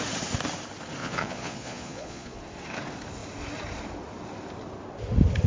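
Skis hissing and scraping over spring snow in surging waves, with wind buffeting the microphone; a low rumble of wind on the microphone comes in about five seconds in.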